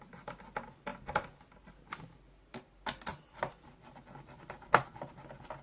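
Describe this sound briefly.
Screwdriver turning the handle bail screws into their bracket on a Hoover Junior vacuum cleaner: irregular sharp clicks and light scratching of metal tool on metal.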